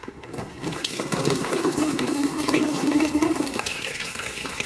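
Coolant pouring out of the radiator drain on a BMW E36 M3 and splashing into a drain bucket. The steady pour starts about a second in as the plug comes free, with a hollow tone that shifts about four seconds in.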